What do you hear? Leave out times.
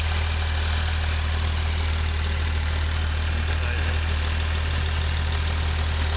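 Porsche 911 GT3's 3.8-litre flat-six idling steadily with the engine lid open, a constant low drone.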